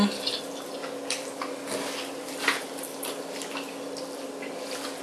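Wet slurping and chewing of saucy Samyang carbonara fire noodles, with scattered soft mouth smacks and a brief hummed 'mmm' at the very start.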